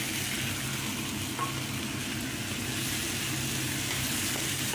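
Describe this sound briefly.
Food sizzling in hot oil in a stainless steel wok while being stirred with a wooden spatula, over a steady low hum.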